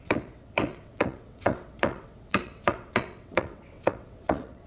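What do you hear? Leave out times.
Knife chopping vegetables on a wooden cutting board.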